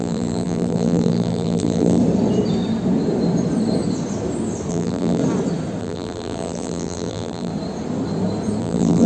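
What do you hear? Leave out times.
Honeybee colony in an opened hive, buzzing in a steady hum that rises and falls a little as a bee-covered frame of comb is lifted out. The colony is calm.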